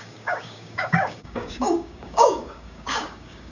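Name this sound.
dog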